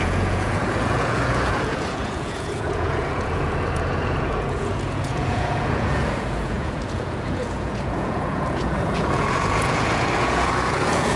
PKS/ Bus station Lodz, ul. Knychalskiego
bus station Lodz
18 November 2011